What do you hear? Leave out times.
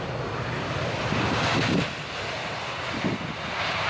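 Boeing 747-400's four jet engines at takeoff power as the jet rotates off the runway: a steady loud roar with a few low thumps.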